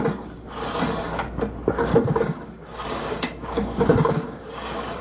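Recoil pull-starter on a Briggs & Stratton 8 hp I/C engine being pulled out and let rewind repeatedly, about once a second, to test whether it binds. Each stroke is a rasping whir of cord and pulley, with the starter rubbing a little on the end of its cover.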